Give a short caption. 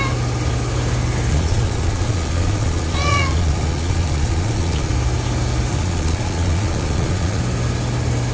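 Domestic cat meowing.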